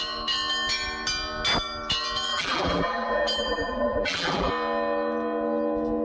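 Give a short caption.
Orthodox church bells rung by a single ringer: small bells struck in quick rhythmic patterns over medium bells, with the large bell sounded from a foot pedal.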